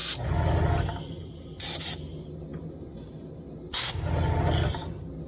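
Airbrush releasing three short blasts of air about two seconds apart, each a sharp hiss, with a lower hum running for about a second after the first and the last.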